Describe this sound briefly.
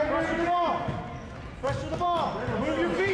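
A basketball bouncing and dribbling on a gym floor, with sharp knocks echoing in a large hall.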